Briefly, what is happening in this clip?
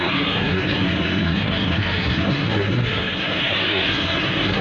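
Wind rushing over the microphone on a moving motorcycle, with the motorcycle's engine running underneath.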